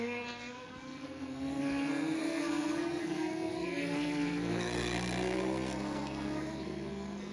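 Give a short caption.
Road-racing motorcycles passing one after another, each engine note rising and falling in pitch as the bike accelerates and backs off, swelling louder with every pass.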